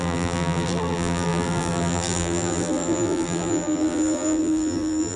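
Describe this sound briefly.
Cummins ISL-G natural-gas engine and Allison B-400R automatic transmission of an Orion VII NG CNG transit bus, heard inside the cabin. The bus accelerates, its pitch climbing and dropping back a few times as it shifts up.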